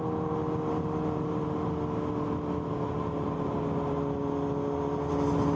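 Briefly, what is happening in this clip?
A Honda CBR1000RR's engine revving.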